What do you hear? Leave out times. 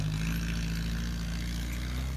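1965 Jeep CJ-5's F-134 four-cylinder engine, fitted with a header and a reground cam, running and revving as the Jeep drives, its pitch rising and falling with the throttle.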